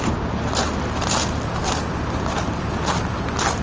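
Footsteps, about two a second, each a short sharp step, over a steady low background rumble.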